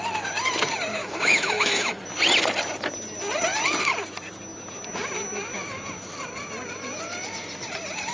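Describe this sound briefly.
Electric motor and gear drivetrain of a scale RC crawler truck whining, the pitch rising and falling with the throttle.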